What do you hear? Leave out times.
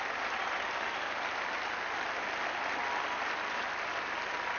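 Large tennis stadium crowd applauding steadily.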